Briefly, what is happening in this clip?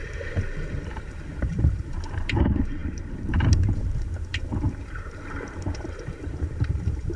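Underwater sound picked up by a camera mounted on a speargun.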